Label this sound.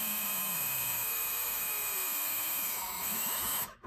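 cordless drill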